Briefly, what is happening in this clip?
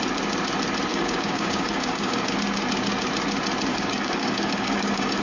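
Small metal lathe running steadily, a constant hum with a fast, even flutter.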